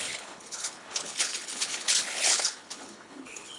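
Tape measure being pulled out and handled against a door frame: a short rattling slide, then a run of sharp clicks and rustles, loudest a little past the middle. A bird gives two brief chirps near the end.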